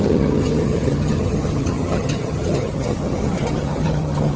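Greenworks 20-inch 12-amp corded electric lawnmower running as it cuts grass, a steady motor hum whose pitch steps up and down.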